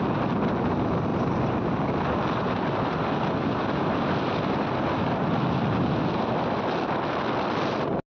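Wind rushing over the microphone with road noise from a moving vehicle, a steady noisy rush. It cuts out completely for a moment near the end.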